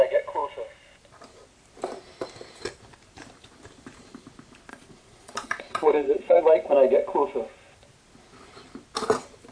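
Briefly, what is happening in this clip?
A craft knife scoring and cutting a thin plastic lid: light scratches and clicks.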